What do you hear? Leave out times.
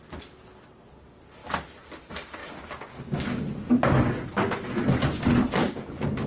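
A magazine and papers handled on a wooden desk: pages rustling, with uneven taps and knocks.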